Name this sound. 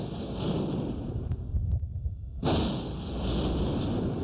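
explosion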